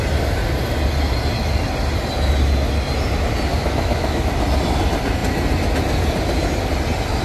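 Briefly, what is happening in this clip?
Freight train of autorack cars rolling past, a steady rumble and clatter of steel wheels on the rails.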